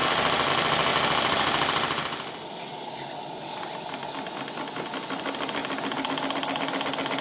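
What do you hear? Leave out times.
Model horizontal steam engine running on live steam, with a loud hiss of steam escaping around its leaking steam chest, whose cover bolts have stripped threads.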